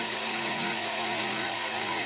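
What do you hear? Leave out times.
Electric ratchet with a 14 mm socket running steadily, spinning down the nut on the upper stud of a new front shock absorber.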